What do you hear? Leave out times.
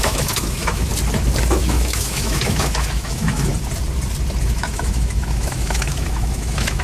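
Inside the cab of a 4x4 driving slowly over a rough dirt track: a low, steady engine drone.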